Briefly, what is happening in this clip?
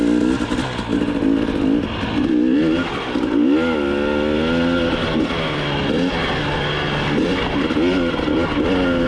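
Vehicle engine running, its revs rising and falling again and again.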